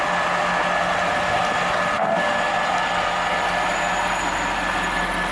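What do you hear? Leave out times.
A 1993 Chevrolet Corvette's 5.7-litre V8 idles steadily, with a deep exhaust rumble.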